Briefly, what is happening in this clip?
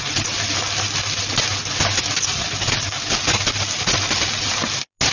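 Sliced onions sizzling in hot oil in a metal kadhai, a steel spoon stirring them and clicking and scraping against the pan.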